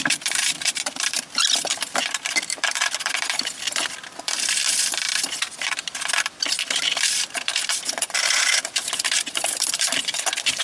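Irregular gritty scraping and rubbing of deck mud, a sand and Portland cement mix, as it is packed and smoothed on a shower pan floor, in short strokes with brief pauses.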